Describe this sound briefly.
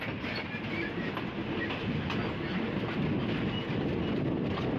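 State Railway of Thailand passenger train running along the track, heard from a carriage window: a steady rolling rumble of wheels on rail with the clatter of wheels over rail joints.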